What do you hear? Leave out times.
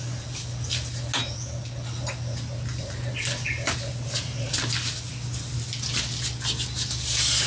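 A steady low hum with two sharp clicks and a few brief soft hisses.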